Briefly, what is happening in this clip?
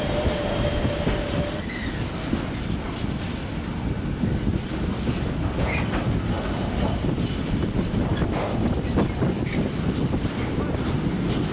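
Freight train wagons rolling past at close range, wheels clacking and clicking over the rail joints with a steady rumble.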